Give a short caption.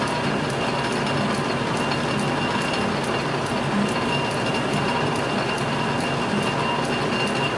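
Metal lathe running under power for a thread-cutting pass in an aluminum rod, a steady gear whine with a regular rapid clicking.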